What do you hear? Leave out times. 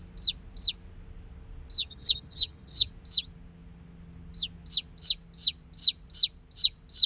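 Day-old chicks peeping.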